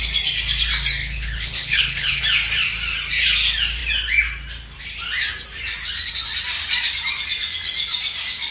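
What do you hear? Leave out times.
Newborn hamster pups squeaking: a dense, continuous chatter of short high-pitched squeaks.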